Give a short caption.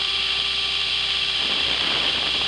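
Radio-controlled model helicopter heard from its own on-board camera.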